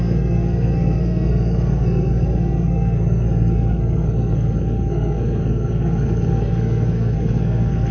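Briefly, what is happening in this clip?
A motor vehicle's engine running steadily: a constant low rumble with no revving, holding its level for the whole stretch.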